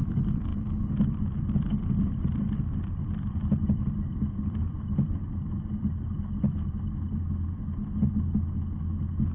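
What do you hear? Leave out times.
Ultralight trike's engine and propeller idling steadily, with a few faint clicks.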